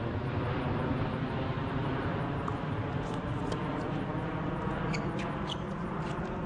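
A steady engine drone with many even overtones that starts and stops abruptly, with a few sharp knocks heard over it.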